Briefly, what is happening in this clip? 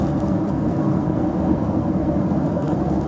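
Cabin noise of a Boeing jet airliner at cruise: the steady drone of the turbofan engines and rushing airflow, with a faint constant hum running through it.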